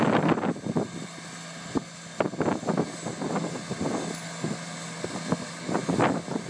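Tractor-mounted COCHET Viper hydraulic hedge trimmer, its rotary cutter head chopping through a conifer hedge: a dense crackle of branches being cut over a steady hum. The cutting is heaviest at the start and again near the end, with scattered sharp snaps in between.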